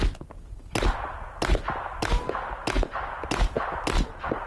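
Faxon Hellfire FX-19 9mm pistol fired through a suppressor in a steady string of about eight shots, roughly one every 0.6 seconds.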